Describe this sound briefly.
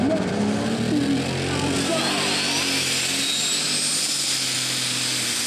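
Mad Max Stage 5 pulling tractor's engine revved up at the line.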